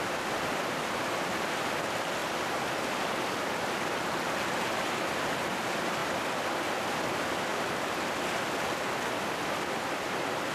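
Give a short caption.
River rapids rushing steadily over boulders, a constant whitewater noise.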